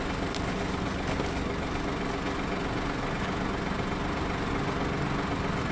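A vehicle engine idling steadily, with one sharp click about half a second in.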